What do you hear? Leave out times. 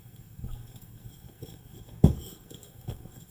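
Cardboard case of sealed hobby boxes being opened and unpacked by hand: scattered knocks as boxes are set down and stacked.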